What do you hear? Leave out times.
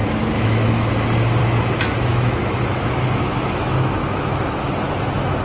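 Steady low outdoor rumble from the street outside.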